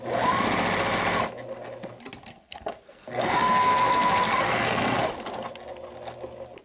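A Juki sewing machine stitching patchwork pieces in two short runs: one of about a second, then one of about two seconds, each with a steady motor whine. Faint fabric handling in between.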